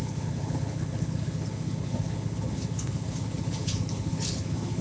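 Diesel train running, with a steady low engine rumble and drone and a few faint clicks in the middle.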